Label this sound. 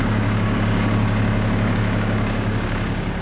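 tractor engine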